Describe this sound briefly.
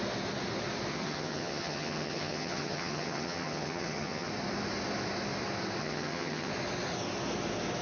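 Aluminium rod continuous casting and rolling line running: a loud, steady machine din with a constant hum from the casting wheel and rolling mill.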